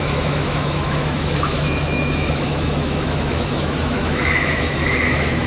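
Steady low electric hum with one short high beep a little over one and a half seconds in, typical of an electric tailgate's warning beep.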